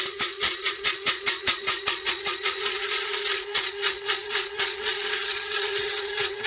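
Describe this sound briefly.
Electric blade coffee grinder running, grinding roasted dandelion root and burdock root: a steady high motor whine with hard pieces rattling against the blade and cup, the rattle thinning out as the roots break down to powder.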